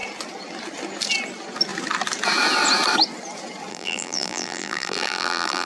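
Eurasian bullfinch calling: two drawn-out, buzzy notes of about a second each, roughly two and a half and five seconds in, among short soft whistled chirps.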